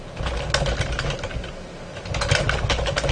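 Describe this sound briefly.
Typing on a computer keyboard.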